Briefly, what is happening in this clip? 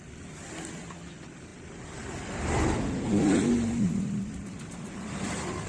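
Passing road traffic.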